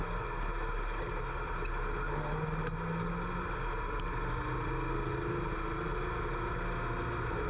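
Several dirt-track race car engines running at once, their pitches rising and falling as they go around the track.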